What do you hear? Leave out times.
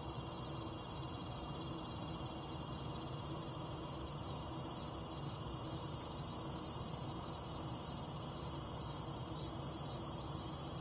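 Dense chorus of summer insects: a continuous high-pitched buzz that never breaks, over a low steady background rumble.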